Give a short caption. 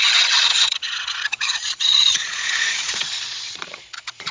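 Ice rattling and scraping in a container.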